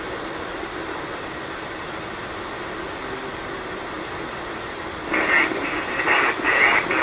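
Steady hiss of a ham transceiver's receiver on the 40-metre band (7.189 MHz, lower sideband) between transmissions. About five seconds in, a fainter station's voice comes through, thin and narrow as single-sideband speech sounds.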